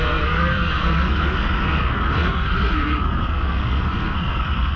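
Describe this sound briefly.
KTM XC-W 150 two-stroke single-cylinder dirt bike engine revving up and down under the rider, its pitch rising and falling again and again. Wind rumbles on the helmet-mounted microphone beneath it.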